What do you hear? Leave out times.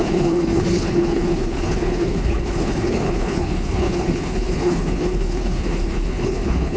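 Seoul Subway Line 2 train running, heard from inside the carriage: a steady rumble of wheels on rail with a steady hum, and a few faint clacks.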